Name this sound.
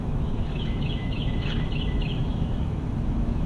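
animal call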